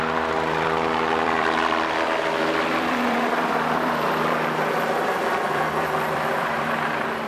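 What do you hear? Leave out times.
Helicopter flying low overhead.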